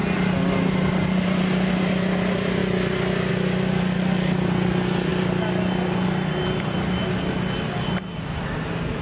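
Street noise with a steady, droning engine hum from traffic, which cuts off abruptly about eight seconds in.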